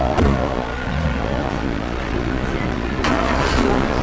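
A single sharp bang about half a second in as an electric scooter is brought down hard, over a steady background of street noise, followed by a brief rushing noise a little after three seconds.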